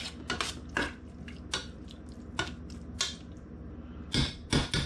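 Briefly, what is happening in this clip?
A metal spoon stirring canned SpaghettiOs with meatballs in a stainless-steel saucepan.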